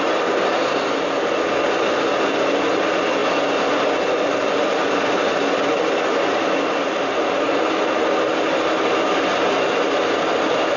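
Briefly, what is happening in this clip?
Metal lathe running while a 16 mm twist drill in the tailstock cuts into the spinning bar stock, a steady machining drone with cutting noise.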